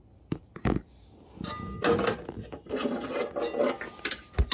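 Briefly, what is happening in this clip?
Metal wrench clinking and clanking against the carburetor nuts and engine parts while working a carburetor loose. Scattered sharp clinks.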